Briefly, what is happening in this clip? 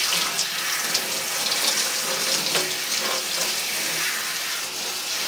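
Water from a kitchen sink's pull-out sprayer running steadily, spattering over hair and into a metal sink as shampoo lather is rinsed out.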